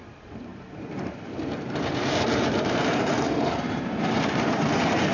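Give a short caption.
Snowplows at work: a Caterpillar 930M wheel loader's engine running as its plow blade scrapes snow. Late on, a plow truck passes close, its V-plow scraping the road and throwing snow, much louder.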